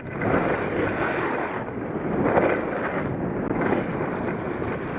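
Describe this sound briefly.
Skis scraping and carving on firm, hard-packed snow, swelling and easing with each turn, mixed with wind rushing over a helmet-mounted microphone.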